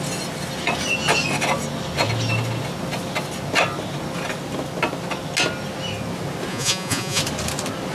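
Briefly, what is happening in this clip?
Scattered light metal clicks and taps as a strip of angle iron is handled and set against the clutch motor's steel lever.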